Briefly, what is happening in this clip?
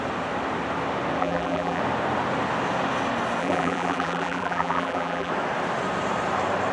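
Diesel engine of a Caterpillar excavator running steadily under work. A backup alarm beeps over it in three spells of evenly spaced beeps.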